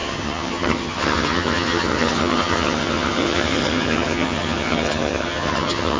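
Steady rush of flowing river water, with one sharp click about half a second in.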